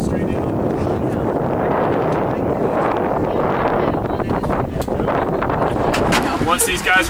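Muffled, indistinct voices over a steady low rumbling background, with clearer voices near the end.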